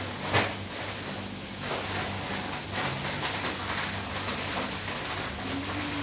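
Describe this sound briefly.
Potato slices deep-frying in a pan of hot oil: a steady sizzle with a few sharp pops.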